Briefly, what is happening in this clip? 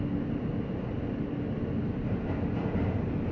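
Inside an R160A New York City Subway car running through a tunnel: a steady rumble of wheels on rail with a constant hum under it, and a few short, sharp clacks.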